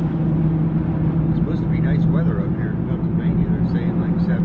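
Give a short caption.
Steady drone of a pickup truck driving, engine and road noise heard inside the cab.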